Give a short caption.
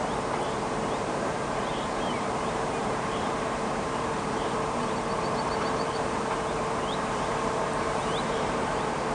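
Distant diesel train approaching, a low steady drone growing slightly louder.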